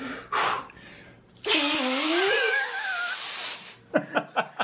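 A man blowing hard through a hard-boiled egg held to his lips to force it out of its shell: a loud rush of breath lasting about two seconds, with a wavering pitched tone in it. It is followed near the end by short bursts of laughter.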